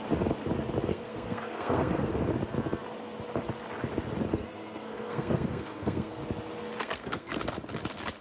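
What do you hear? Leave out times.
Bissell OnePass upright vacuum cleaner running on carpet with a steady motor hum, sucking up deflated balloons and styrofoam chunks.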